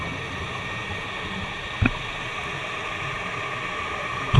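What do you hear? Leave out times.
Scuba diver breathing through a regulator underwater.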